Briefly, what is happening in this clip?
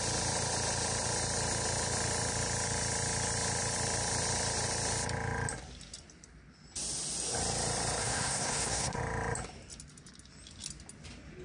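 Gravity-feed airbrush spraying paint: a steady hiss of air with a low hum beneath it, in three passes.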